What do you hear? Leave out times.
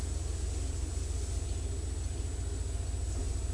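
Ford van's 351 Windsor V8 running steadily through a Flowmaster Delta Flow 50 series single-inlet, dual-outlet muffler, a low, even exhaust note heard from inside the van.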